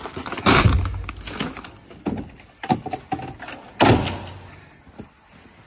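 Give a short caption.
Heavy feed bags thudding down into a utility vehicle's cargo bed.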